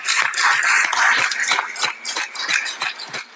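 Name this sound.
applause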